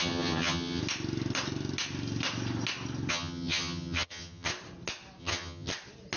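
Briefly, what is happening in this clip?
Hammers striking a red-hot cleaver blade of tractor-disc steel on a round steel post anvil.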